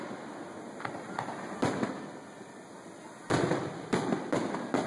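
Aerial firework shells bursting. Three booms come about a second apart in the first two seconds, then four louder booms follow about half a second apart, each trailing off in an echo.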